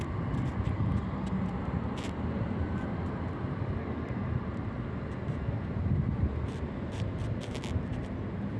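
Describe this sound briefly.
Regional train pulling away from the station into the distance: a steady low engine and running noise, with scattered light clicks.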